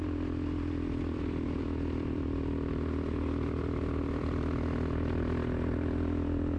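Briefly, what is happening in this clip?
Four-wheeler (ATV) engine running at a steady speed while riding.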